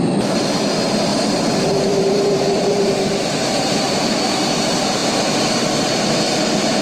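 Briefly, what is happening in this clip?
Boeing 747-400 jumbo jet's four turbofan engines running at taxi power: a steady jet rush with a high whine.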